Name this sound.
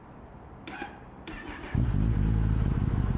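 motorcycle engine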